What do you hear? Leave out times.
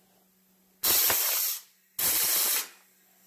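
Homemade CO2-powered pneumatic can crusher cycling.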